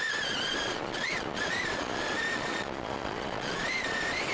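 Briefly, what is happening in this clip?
Onboard sound of a modified-class RC short course truck racing on dirt: the motor's high whine rises and falls repeatedly with the throttle through corners and straights, over a heavy rush of wind and dirt noise on the truck-mounted camera.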